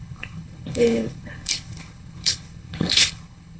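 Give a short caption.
Small sharp clicks and taps as fingers pick tiny self-adhesive gems off a plastic backing sheet, about five in all.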